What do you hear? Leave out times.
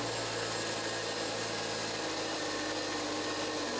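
Bench grinder with a wire wheel running steadily, its bristles brushing the steel of a vintage Collins splitting axe head, with the motor's hum underneath.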